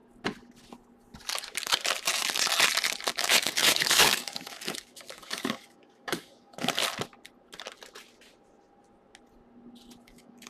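Foil trading-card pack wrappers crinkling and tearing as packs are ripped open, loudest from about one to four seconds in, with shorter bursts after. Lighter rustling of the cards being handled near the end.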